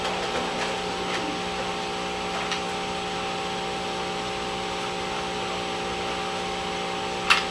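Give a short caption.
Steady electrical hum made of several fixed tones.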